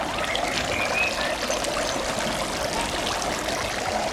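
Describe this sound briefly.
Steady rush of running water at an outdoor pool, with a few faint high calls over it.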